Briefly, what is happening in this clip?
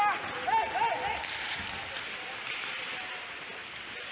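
Ice hockey rink sound from game footage.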